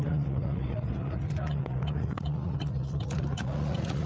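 Steady low engine drone and road noise heard from inside a moving car's cabin.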